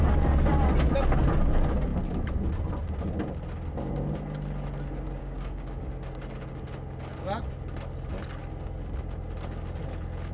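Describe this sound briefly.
Rally car engine heard from inside the cabin, running hard on a dirt stage with revs rising and falling.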